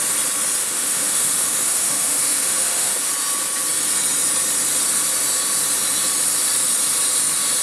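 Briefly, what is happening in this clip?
Wood-Mizer LT70 electric band sawmill cutting a board from a log, the band blade running steadily through the wood. Underneath is the steady hum of the diesel generator that powers the mill.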